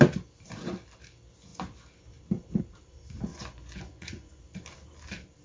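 Hands pressing and patting a raw chicken breast into a plastic tub of grated Parmesan breading: soft, irregular rustles and pats, the loudest about a third of half a second in.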